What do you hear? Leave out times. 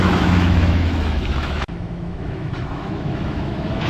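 Four-wheel-drive ute engine running as it drives along a muddy track, with tyre and wind noise, growing louder as it comes closer.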